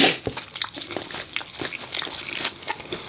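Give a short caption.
Close-miked eating: two people biting and chewing corn on the cob and fried food, a steady stream of irregular wet mouth clicks and crunches.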